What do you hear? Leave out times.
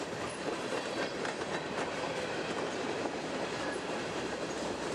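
Freight train of covered hoppers and tank cars rolling past at speed: a steady rumble of the cars, with the wheels clicking over the rail joints.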